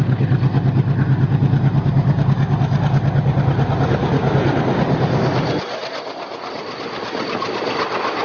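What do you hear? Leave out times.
WDM3A ALCO diesel-electric locomotive.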